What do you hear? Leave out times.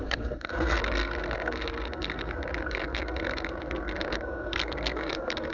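Riding noise from a bicycle-mounted camera: a steady deep wind rumble on the microphone and a rattle of clicks as the bike rolls over the road and pavement, with passing cars.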